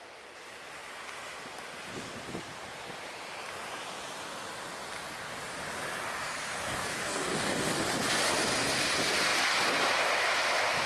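Jet noise from an Airbus A350's Rolls-Royce Trent XWB engines as the airliner lands and rolls out, a rising rush that grows loud about seven and a half seconds in.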